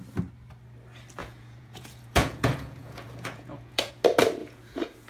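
Plastic water bottle being flipped and knocking onto a hard surface, then clattering as it tumbles: a series of sharp knocks, the loudest about two seconds in. A low steady hum runs underneath.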